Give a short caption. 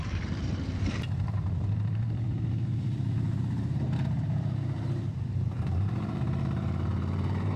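Extreme-trial off-road buggy engines running hard and revving under load on a steep rocky climb, with the sound jumping abruptly a few times.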